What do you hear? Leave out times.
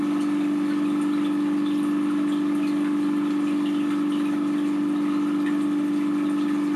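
Egg incubator's fan running with a steady hum at one constant low pitch.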